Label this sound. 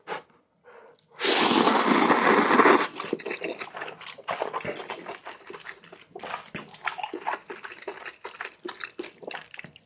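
noodle slurping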